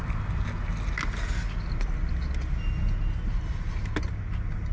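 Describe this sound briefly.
Steady low vehicle rumble, with a few faint clicks.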